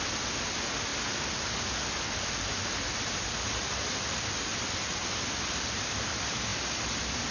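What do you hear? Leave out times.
Water from a man-made waterfall pouring down stepped stone and brick into a pool, a steady splashing rush that never lets up.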